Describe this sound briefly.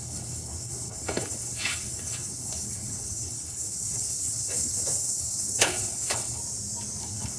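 Scattered light clicks and taps of small metal parts as the carburetor's governor rod and spring linkage are worked by hand.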